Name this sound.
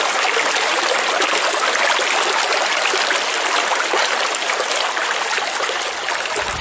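fountain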